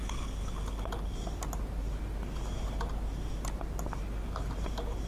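Computer keyboard keys tapped one at a time, about a dozen scattered clicks with uneven gaps, over a steady low hum.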